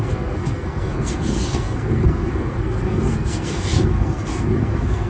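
Soft, irregular taps of typing on a laptop keyboard, mixed with the rustle of sleeves and the cat's cloth suit, over a low steady room hum.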